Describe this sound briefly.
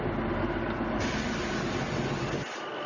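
Narrow-gauge diesel locomotive approaching on the line, its engine and wheels growing louder.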